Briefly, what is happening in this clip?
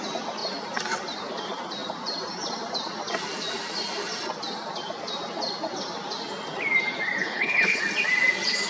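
Wild birds singing in several bursts of short, quick phrases over a steady background hiss.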